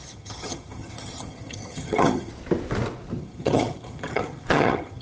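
Scattered light knocks and rustles of hands working a spray can around a steel garage door hinge and roller, with one sharp clack about four and a half seconds in.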